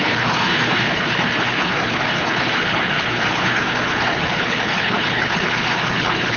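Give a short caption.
Mahindra 475 tractor's diesel engine running at a steady speed, powering the hydraulics of a tractor-mounted backhoe as it digs.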